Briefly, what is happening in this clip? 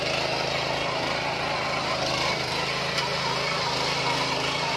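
ASPPE 5.5 hp petrol power weeder running steadily under load, its engine and gear-driven tines churning through dry soil.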